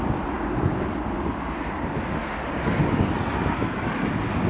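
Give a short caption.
Bombardier CRJ-900LR's two rear-mounted General Electric CF34 turbofans at takeoff thrust during the takeoff roll.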